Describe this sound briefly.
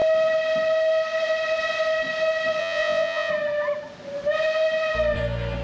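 Steam locomotive whistle.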